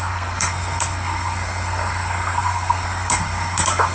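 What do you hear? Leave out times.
Scattered sharp clicks of a computer mouse and keyboard, about fifteen, irregularly spaced, over a steady low hum.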